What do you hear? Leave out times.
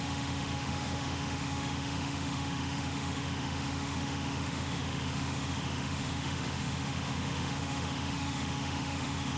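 Heavy machinery engine running steadily with a low drone.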